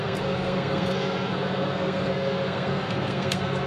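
A steady background hum with a few constant tones in it. Near the end come a few light clicks from a screwdriver and a plastic push-button switch being handled as a wire is fastened to the switch terminal.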